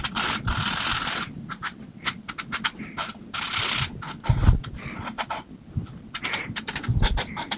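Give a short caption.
Felt-tip marker scratching on coloring-book paper, faint, in short back-and-forth strokes with brief pauses between them.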